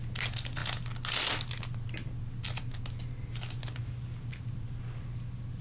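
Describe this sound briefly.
Foil booster-pack wrappers crinkling and rustling as a pack is handled.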